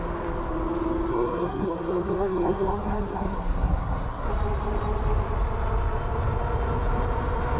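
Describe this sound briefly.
E-bike's 500 W hub motor whining steadily under power while riding on asphalt.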